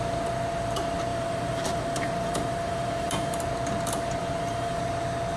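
Refrigeration condensing unit running with a steady hum, under a few light, scattered clicks as the suction service valve stem is turned to its back seat.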